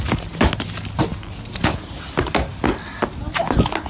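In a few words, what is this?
footsteps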